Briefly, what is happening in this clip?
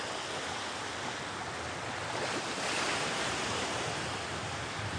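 Small ocean waves breaking and washing up a sandy beach.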